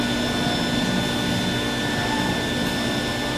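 Steady hum and hiss of room fans or air handling, with a few faint steady tones running through it.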